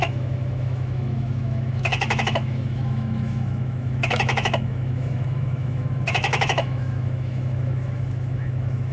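A short rattling animal call repeated four times, about two seconds apart, over a steady low hum.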